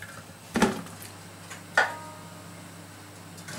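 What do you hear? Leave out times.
Wet handfuls of salted daikon strips squeezed and dropped onto a board.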